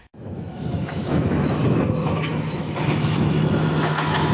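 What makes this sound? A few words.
car engine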